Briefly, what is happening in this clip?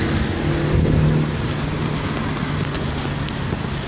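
Street traffic.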